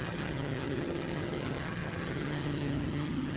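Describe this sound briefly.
Dirt bike engines racing, the pitch climbing and dropping over and over as the throttle is worked through the course.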